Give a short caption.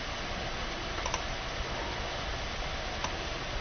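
Computer mouse clicking a few times, some clicks in quick pairs, over a steady background hiss.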